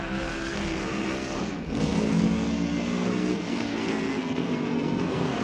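A 1950s Grand Prix racing car engine running hard at high revs. Its note breaks and picks up again about one and a half seconds in and once more near the end.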